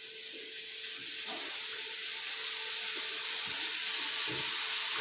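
Pineapple pieces sizzling in a very hot frying pan with a little sugar. It is a steady hiss that grows slowly louder, with a few faint pops.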